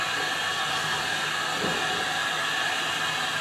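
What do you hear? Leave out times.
Steady hiss of steam from a steam locomotive standing at the platform with its train.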